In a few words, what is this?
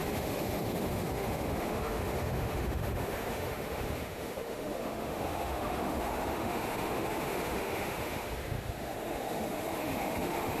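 ocean waves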